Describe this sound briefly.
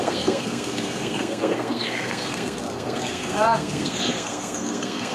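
Water trickling and lapping in a backyard above-ground pool.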